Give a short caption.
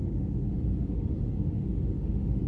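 Steady low rumble inside the cabin of an easyJet Airbus A320-family airliner in flight, the engine and airflow noise heard from a window seat over the wing.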